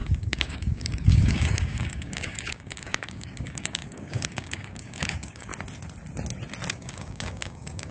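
Small stick campfire crackling, with many irregular sharp pops and snaps, after a brief rustle of movement through brush at the start.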